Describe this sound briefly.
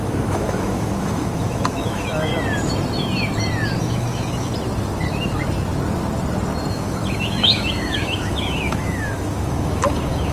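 Songbirds calling in short falling whistles, in two runs, over a steady outdoor hiss, with a few sharp clicks scattered through.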